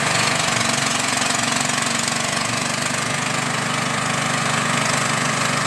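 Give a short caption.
Fish-feed pellet machine driven by a small engine, running steadily while it presses out pellets: a constant engine drone with machine noise.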